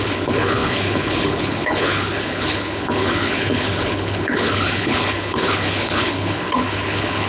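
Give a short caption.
Wooden spoon stirring and scraping minced mutton around a steel kadai while it sizzles in the oil, with a few sharp taps of the spoon against the pan. The qeema is being fried with freshly added yogurt.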